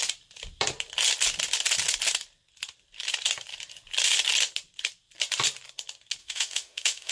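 Pyraminx puzzle being twisted quickly by hand to scramble it: its plastic pieces clicking and clacking in rapid flurries, with a brief pause about two and a half seconds in.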